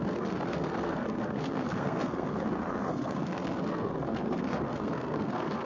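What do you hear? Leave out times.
Airbus A320-214's CFM56 jet engines rumbling steadily during its landing rollout, mixed with gusty wind on the microphone.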